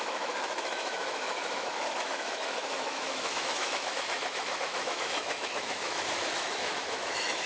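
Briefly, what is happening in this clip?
A freight train's cars rolling past close by at steady speed: continuous wheel-on-rail noise with clickety-clack over the rail joints.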